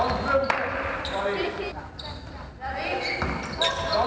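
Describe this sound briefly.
Basketball bouncing on an indoor court during play, with players' voices calling out, echoing in a large sports hall.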